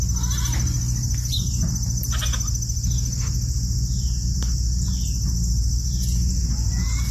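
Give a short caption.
Steady high-pitched chorus of crickets and other insects, with many short falling chirps over it and a low steady hum underneath.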